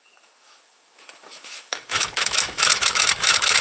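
A handbag being handled and taken off a closet shelf: a quick, irregular run of clicks and rustles that starts about halfway through, after a near-silent opening.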